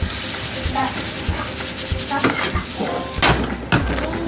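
Kitchen cooking sounds: a rapid run of fine ticks lasting about two seconds, then two sharp knocks about half a second apart, the first the loudest.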